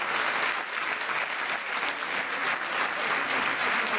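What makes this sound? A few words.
applause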